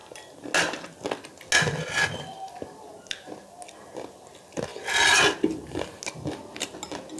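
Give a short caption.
Close-miked eating: crunching and chewing of crisp puri shells and dry noodle bits, with a metal spoon clinking and scraping against the tray and the glass bowl in irregular sharp clicks.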